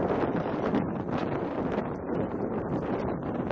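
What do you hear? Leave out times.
Wind buffeting the microphone of a moving camera: a steady rushing noise with irregular gusts and crackles.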